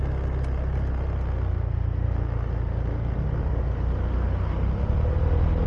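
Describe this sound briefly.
Honda Beat scooter's single-cylinder four-stroke engine running steadily while riding along a street, with tyre and road noise.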